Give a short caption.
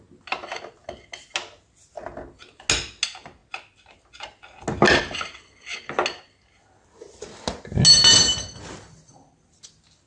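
Metal-on-metal clicks, taps and scrapes as a long screwdriver pries against a gear on a milling machine's feed gearbox, working the shaft over to free a bronze bushing.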